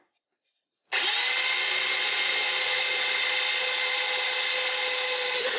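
Hand-held electric drill starting up about a second in and running steadily with a whine as the bit cuts a hole through a metal panel.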